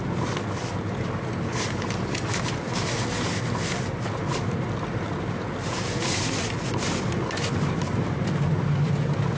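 Steady low rumble of a moving train heard inside the carriage, with brief rustles and clicks as hand-lettered paper cards are slid through a paper sleeve, a longer rustle about five and a half seconds in.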